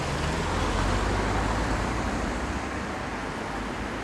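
Road traffic noise, a steady rush with a low rumble that swells briefly about a second in, as of a vehicle going by.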